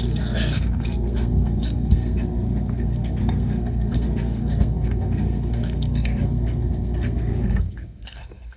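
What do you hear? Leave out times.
A person chewing and eating rice by hand, with wet mouth clicks and smacks.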